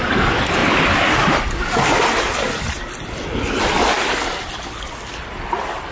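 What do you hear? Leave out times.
Sea waves breaking and washing up a sandy beach.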